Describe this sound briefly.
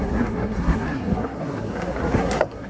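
On board a vintage Lisbon tram in motion: the steady rumble and rattle of the car body and steel wheels running on street rails, with a few sharp knocks along the way.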